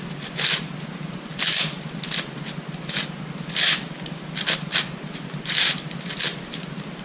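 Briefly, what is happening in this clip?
Layers of a 4x6x8 ultimate shapeshifter twisty puzzle, a modded Meilong 8x8 with smoothed 3D-printed plastic extensions, being turned quickly in a scramble.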